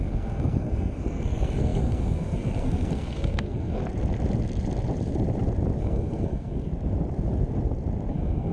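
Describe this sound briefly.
Wind buffeting the microphone of a camera carried on a moving bicycle: a loud, steady low rumble.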